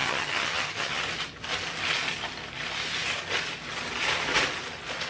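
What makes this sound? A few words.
parchment paper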